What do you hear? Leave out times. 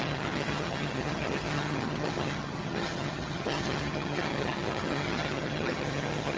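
Covered hopper cars of a freight train rolling past: a steady rumble of steel wheels on rail, with irregular sharp clacks from the wheels.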